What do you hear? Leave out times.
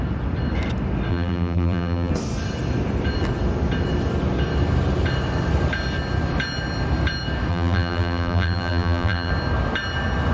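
Freight train cars rolling past over the rails, with a steady rumble and rail-joint clicks.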